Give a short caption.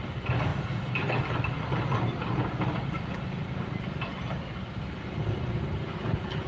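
Kobelco excavator's diesel engine running steadily, with several sharp knocks and clacks of stone and steel as the machine works the rocks.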